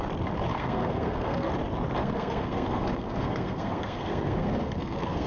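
Hockey skate blades scraping and gliding over snow-dusted outdoor ice, a steady noisy rush, mixed with wind noise on the microphone.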